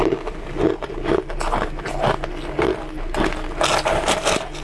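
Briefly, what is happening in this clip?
Blue-coloured ice chunks being bitten and chewed: many sharp, irregular crunches in quick succession. A steady low hum runs underneath.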